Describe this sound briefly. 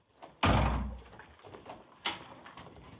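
A door banging shut.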